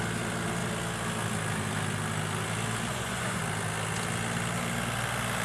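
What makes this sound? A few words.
tractor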